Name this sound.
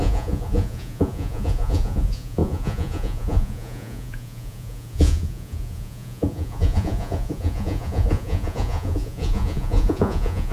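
scratch-off ticket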